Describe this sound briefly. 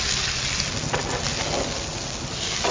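A thick bone-in dry-aged steak, onion slices and king oyster mushrooms sizzling steadily on a portable gas griddle, with metal tongs clicking and scraping against the pan as the meat is lifted and turned.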